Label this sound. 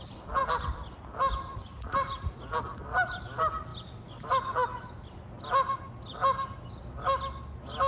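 goose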